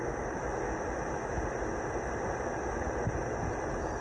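Handheld Scorch Torch butane torch running with a steady hissing jet flame, played on a quartz banger. Two brief low thumps come through it, one at the start and one about three seconds in.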